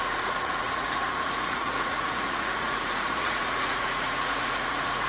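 Narrowboat engine running steadily at low revs, an even hum with a thin steady whine over it.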